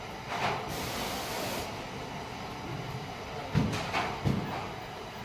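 Steady running noise of a factory floor. A short hiss comes about a second in, and three low knocks follow close together about four seconds in.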